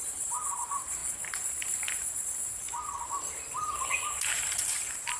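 Steady high-pitched insect chirring, with a few short calls repeated several times and some light clicks.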